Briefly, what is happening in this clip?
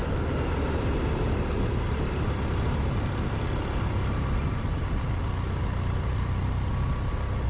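Motorcycle engine running steadily under way, with road and wind noise.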